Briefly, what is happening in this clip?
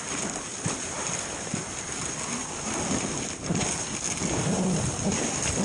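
Dog sled running over packed snow behind a team of Alaskan huskies.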